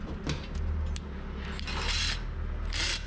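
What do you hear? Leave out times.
Cordless impact wrench running in about six short bursts on a nut, over a steady low hum.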